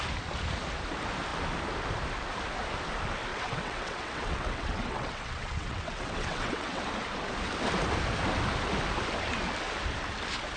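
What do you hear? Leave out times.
Small waves breaking and washing up on a sandy shore.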